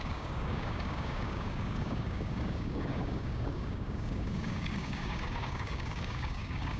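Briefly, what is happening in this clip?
Steady wind buffeting on the action camera's microphone from a fast downhill mountain bike descent, mixed with the tyres rolling over loose dry dirt and gravel.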